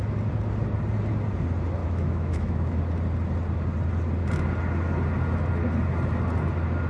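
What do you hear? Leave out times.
Steady in-cabin road noise of a car cruising on a freeway: a low drone from the engine and tyres.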